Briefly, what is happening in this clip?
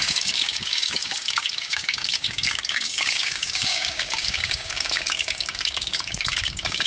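Chicken wings frying in a pan of hot oil: a steady, dense sizzle with constant crackling.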